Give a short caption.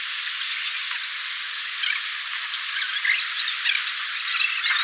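Heavy rain falling: a steady hiss with scattered clicks of drops.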